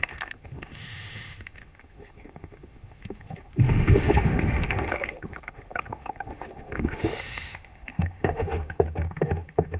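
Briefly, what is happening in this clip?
Underwater sound of a scuba diver's regulator breathing.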